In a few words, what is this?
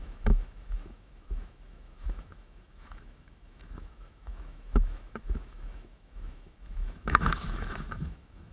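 footsteps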